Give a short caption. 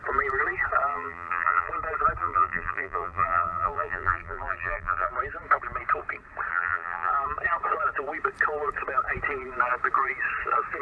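Single-sideband voice of a distant amateur station heard through the HF transceiver's speaker: narrow, thin speech with static.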